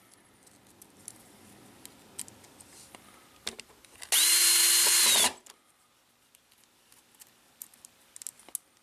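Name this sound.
cordless drill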